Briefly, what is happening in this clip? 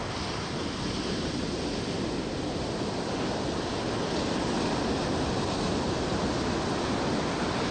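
Ocean surf breaking and washing up a sandy beach, a steady roar of water that swells and eases as the waves come in, with wind buffeting the microphone.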